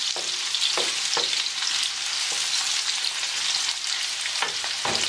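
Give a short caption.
Chopped onions sizzling steadily in hot oil in a metal wok, the first step of a curry, with a wooden spoon stirring them and scraping across the pan now and then.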